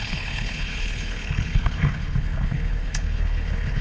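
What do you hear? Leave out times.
2014 Cat 262D skid steer's diesel engine idling steadily. It grows louder.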